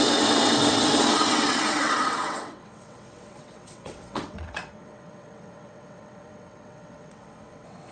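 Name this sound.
milling machine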